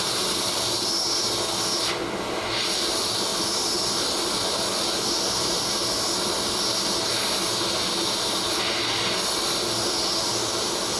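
Hot air rework station blowing a steady hiss onto a phone logic board to reflow solder under a small replacement diode. The airflow dips briefly twice and cuts off near the end.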